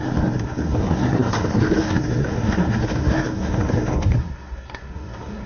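Jeep Wrangler's tyres crunching and crackling over icy snow and loose rocks as it comes down a steep trail. The crunching drops off suddenly about four and a half seconds in.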